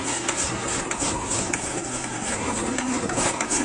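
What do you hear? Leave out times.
Belt-driven forage chopper (picadeira) running, its overhead shafting and flat belts clattering while the knives chop green fodder.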